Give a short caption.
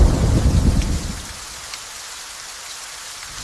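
Steady rain with thunder.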